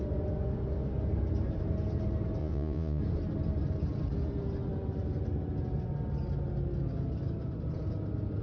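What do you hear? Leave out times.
Interior of a 2003 Scania L94UB bus on the move: the rear-mounted diesel engine runs under load over steady road rumble. Its note rises and falls as the bus accelerates and eases off.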